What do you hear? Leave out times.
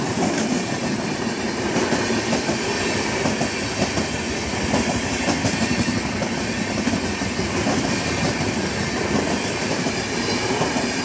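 An Indian Railways WAP-7 electric locomotive and its LHB passenger coaches passing close at speed: loud, steady noise of wheels running on the rails, with a clatter of wheels over rail joints throughout.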